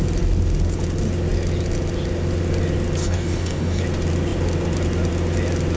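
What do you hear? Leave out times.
Car engine and tyres heard from inside the cabin while driving on a snow-packed road: a steady low drone.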